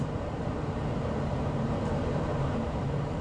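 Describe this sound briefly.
GO Transit commuter train running, heard from inside the passenger coach.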